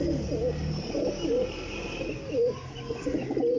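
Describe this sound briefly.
Sialkoti high-flyer pigeons cooing over and over in a wire-mesh loft.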